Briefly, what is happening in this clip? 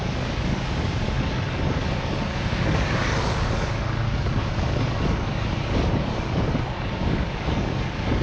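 Motorcycle engine running steadily at road speed, its pitch gliding up and down a little as the throttle changes, under wind rushing over the microphone.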